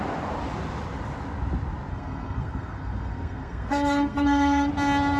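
Garbage truck horn sounding three times in quick succession about three and a half seconds in, the last blast the longest, over steady truck engine and traffic noise.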